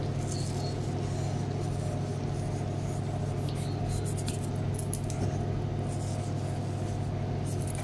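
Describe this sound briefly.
Light clinks and taps of kitchen containers, a jug and a bottle, being handled over a bowl.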